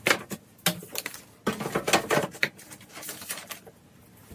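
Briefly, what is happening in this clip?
Books being handled and slid into place on a rolling cart shelf.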